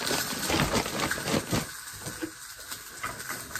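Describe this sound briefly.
A plastic spatula scraping and knocking against a glass baking dish, and a plastic bag rustling as baby carrots are poured and tumble into the dish. A steady sizzle of salmon frying in a cast-iron skillet runs underneath.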